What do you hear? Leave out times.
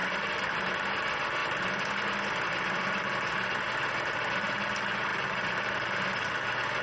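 16 mm film projector running steadily.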